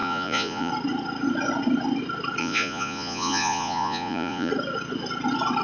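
A Senci 7.5 hp single-cylinder four-stroke petrol engine running steadily on a belt-driven push mower as it cuts through grass, with a few sharp ticks over it.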